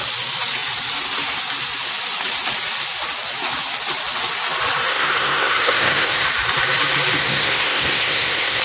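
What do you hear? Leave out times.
Raw ground beef smash-burger patties sizzling steadily on an electric flat-top griddle heated to about 375°F.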